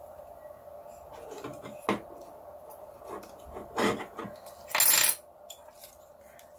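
Hard plastic parts of a Dyson DC23 cleaner head knocking and clicking as the turbine housing and belt arm are handled and fitted together, with the loudest clatter just before five seconds in.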